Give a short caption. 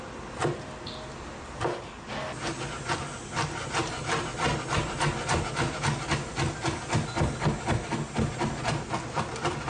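Kitchen knife chopping peeled garlic cloves on a wooden cutting board.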